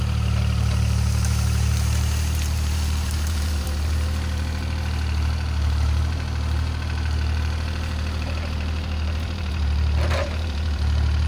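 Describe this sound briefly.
CAT 303C CR mini excavator's diesel engine running steadily, with a few sharp knocks over it.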